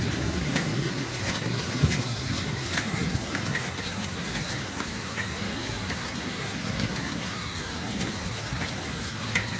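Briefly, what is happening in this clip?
Heavy rain pouring.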